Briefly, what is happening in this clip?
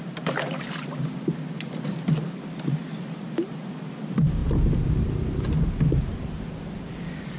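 Handling noise on a fishing boat: scattered clicks and knocks over a steady low hum.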